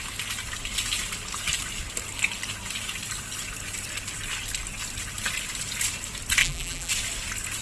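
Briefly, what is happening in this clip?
Water from a garden hose running and splashing over a wet dog's coat and into a concrete tub, a steady trickle with drips, and a few sharp taps now and then.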